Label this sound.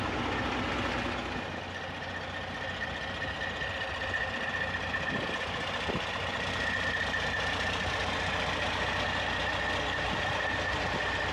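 diesel engine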